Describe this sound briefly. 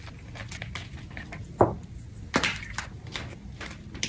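Blocks of wet gym chalk crushed and squeezed in the hands: a run of irregular crunches and crumbling, with chalk pieces and drips falling into a bowl of water.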